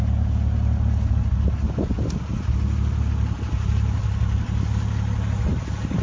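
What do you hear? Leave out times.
Delahaye 148 L's six-cylinder engine idling steadily.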